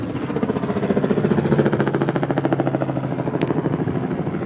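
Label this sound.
motor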